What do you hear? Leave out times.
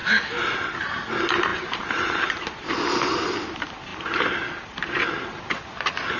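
Scattered clicks and crunches of footsteps and small stones on a loose rocky slope, with faint voices in the distance.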